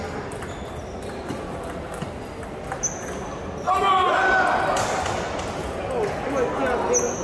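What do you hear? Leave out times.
Table tennis ball clicking against paddles and the table in rallies, sharp ticks coming at irregular intervals.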